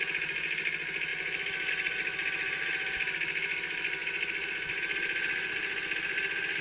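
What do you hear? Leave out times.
Kubota B7000 mini tractor's small two-cylinder diesel engine running steadily under way.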